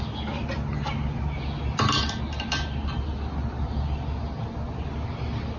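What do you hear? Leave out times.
A few light clicks and taps as pencils holding strings are handled and laid across the metal rims of glass mason jars.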